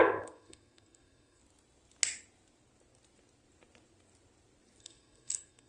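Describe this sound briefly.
Silicone spatula folding whipped cake batter into cocoa paste on a plate.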